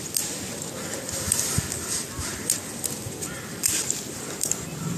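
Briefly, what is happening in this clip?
Small twig campfire crackling.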